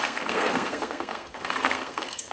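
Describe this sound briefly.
A large clear bowl of gummy fruit snacks knocked against the table and tipped over.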